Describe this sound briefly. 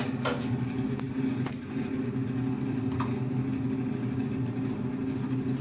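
Brushless electric motor of a homemade RC boat running at a steady speed, giving an even hum.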